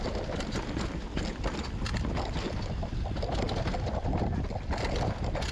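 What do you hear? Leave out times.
Mountain bike riding fast down a rooty, rocky dirt trail: wind buffeting the microphone over a steady rumble of tyres on dirt, with frequent clatter and knocks as the bike hits roots and rocks.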